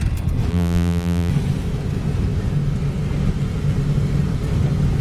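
Car driving slowly on a dirt road, heard from inside the cabin: a steady low rumble of engine and tyres on the unpaved surface.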